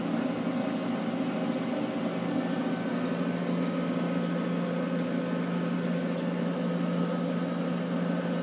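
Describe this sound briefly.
Steady hum and water flow from a touch tank's circulating pump.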